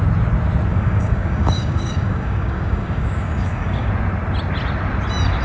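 Birds calling over a steady low rumble: a pair of short, high calls about two seconds in, another pair near the end, and a few faint chirps between.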